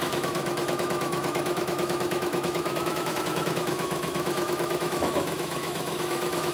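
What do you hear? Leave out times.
CNY E900 portable embroidery machine stitching a design at a reduced speed setting: a rapid, even clatter of needle strokes over a steady whine that wavers slightly in pitch.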